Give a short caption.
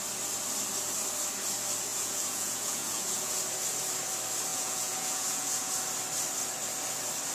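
Axe body spray aerosol can hissing in one long, steady spray, held down without a break while it is sprayed over the body.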